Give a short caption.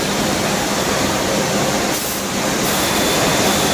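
Bread production line machinery running: a steady mechanical din of conveyors and motors with a low hum.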